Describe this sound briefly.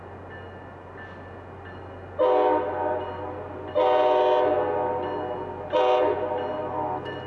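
MBTA F40PH-3C diesel locomotive sounding its horn as it approaches.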